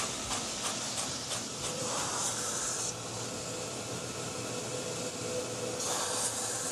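IMAX 70mm film projector running the countdown leader forward to the picture-start frame: a steady mechanical whir with a faint hum, and two short hisses, about one and a half seconds in and about five and a half seconds in.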